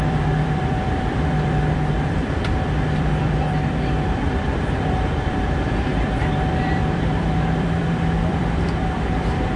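Steady cabin noise of an Airbus A319 jet airliner in flight, heard from inside the cabin: an even rush of airflow and engine noise, with a low hum that fades in and out every second or two and a faint steady whine above it.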